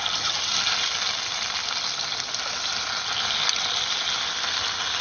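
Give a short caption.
Raw squid rings dropping into hot oil with golden garlic in a frying pan.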